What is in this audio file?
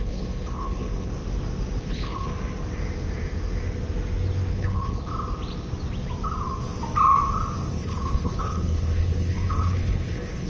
Sound of Jungle
Early morning sound in a coffee estate.
birds, field-recording, forest, jungle